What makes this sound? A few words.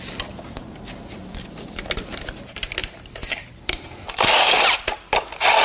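power tool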